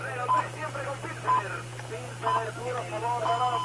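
Low-level speech from the radio programme, over a steady low hum.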